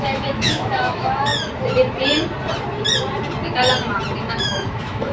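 Repeated short, high-pitched chirps, roughly two a second, over faint background voices and a low hum.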